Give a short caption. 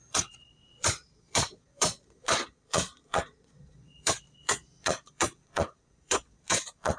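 Machete chopping into a green wooden pole.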